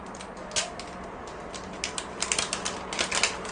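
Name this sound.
plastic packaging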